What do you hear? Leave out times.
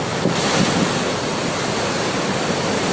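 Heavy sea surf breaking on a rocky shore and washing in as foam.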